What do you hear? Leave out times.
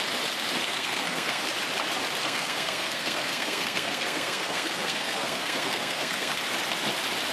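Hail falling heavily and steadily, a dense hiss and patter of hailstones striking the ground, with an occasional sharper tick standing out.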